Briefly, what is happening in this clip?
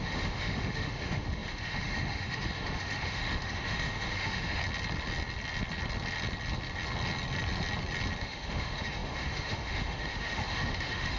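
Steady wind rush over a bike-mounted camera's microphone, with the low rumble of a track bike rolling at about 27 mph on wooden velodrome boards. A steady high hum runs under the noise.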